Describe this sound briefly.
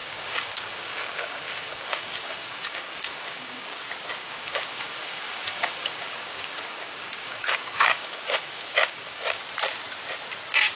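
Close-up crunching and chewing of crispy deep-fried snake.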